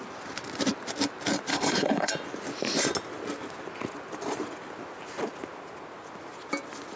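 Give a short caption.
Small items being handled, with light clinks and knocks and some rustling.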